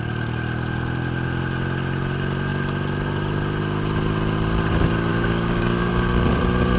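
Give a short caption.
Regal Raptor Spyder 250 motorcycle engine heard from the saddle while riding, its pitch climbing gradually as it accelerates.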